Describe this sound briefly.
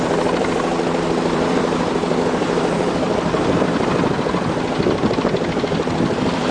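Police helicopter sitting on the ground with its engine running and main rotor turning: a loud, steady drone made of several held tones over rushing rotor noise.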